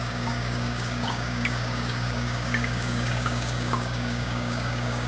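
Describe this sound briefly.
Aquarium air bubbles rising and breaking at the water surface, making irregular small drips and pops over a steady low hum from the tank's equipment.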